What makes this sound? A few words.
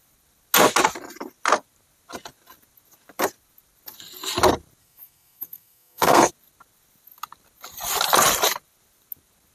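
handling noise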